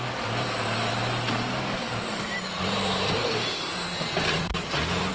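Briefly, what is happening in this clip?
Diesel engine of an off-road rock crawler revving in bursts under load, its pitch stepping up and down.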